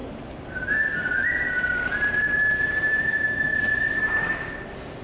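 A person whistling: a few short notes stepping upward, then one long held note that rises slightly before stopping about four and a half seconds in.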